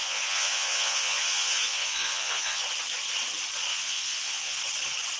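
Masala of onion, tomato and ginger-garlic paste with freshly added ground spices sizzling steadily in hot ghee in a wok while a spatula stirs it, with one sharp knock about two seconds in.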